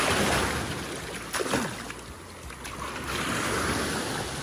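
Shallow surf washing in and out around the feet, with wind on the microphone; the wash is strongest at the start and swells again near the end. Two sharp taps close together about one and a half seconds in.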